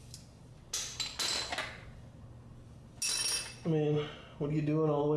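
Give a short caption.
Metal hand tools clinking and tapping together: a socket, extension and wrench being sorted out and handled.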